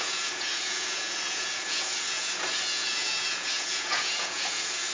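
LEGO Mindstorms EV3 robot's motors whirring as it drives, a steady high-pitched whir broken by a few brief dips as it changes from one move to the next.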